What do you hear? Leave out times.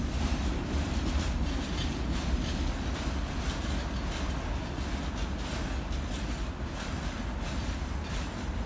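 Freight train's covered hopper wagons rolling past on the track: a steady heavy rumble with wheels clicking over rail joints.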